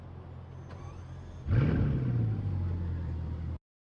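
Bugatti Chiron's quad-turbo W16 engine running steadily, then about one and a half seconds in it jumps louder in a short rev whose pitch rises and falls back, settling to a steady, higher idle. The sound cuts off suddenly near the end.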